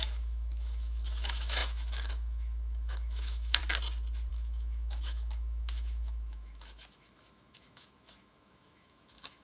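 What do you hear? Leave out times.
Short scratches and crinkles as a craft knife tip picks at and peels the protective liner off double-sided tape on a paper box.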